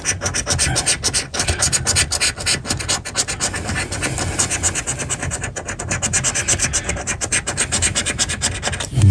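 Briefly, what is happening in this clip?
A coin scratching the scratch-off coating from a Money Spinner scratchcard in quick, repeated strokes.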